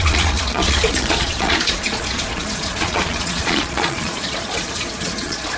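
Irregular drips and small splashes of water in a stainless-steel kitchen sink, over a low steady hum.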